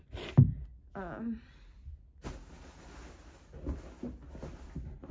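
A knock about half a second in as shoes are set down, then about three seconds of rustling from handling shoes in a plastic tote bag.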